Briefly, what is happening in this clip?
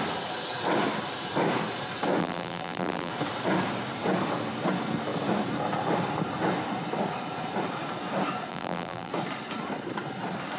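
Flying Scotsman, an LNER A3 three-cylinder steam locomotive, chuffing.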